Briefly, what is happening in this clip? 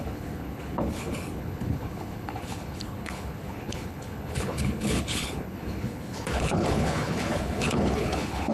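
Kitchen cleaver knocking on a wooden chopping board while ginger is cut.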